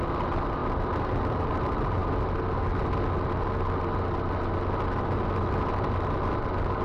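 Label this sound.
car engine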